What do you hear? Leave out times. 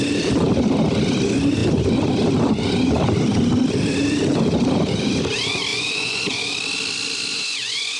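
Engines revving.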